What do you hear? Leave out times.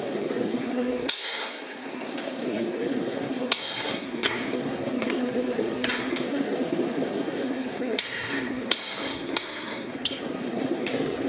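Hand hammer striking a chisel into a glowing steel block on an anvil, slitting the eye of an axe head.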